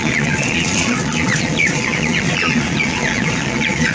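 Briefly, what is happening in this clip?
A flock of three-week-old broiler chickens calling, a constant chatter of many short clucks and cheeps.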